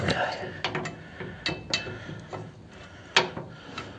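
Irregular metallic clicks and knocks of hand tools working a nut onto an engine mounting stud under the truck's chassis.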